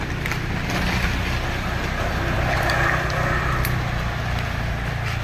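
Outdoor ambience of wind on the microphone: a steady low rumble with a gust swelling about halfway through, and a few faint scattered clicks of footsteps on a leaf-strewn brick path.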